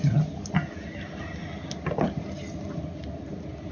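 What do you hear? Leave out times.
Small handling noises as bird netting is cut and pulled away from a snake: scattered sharp snips and clicks of scissors over soft rustling.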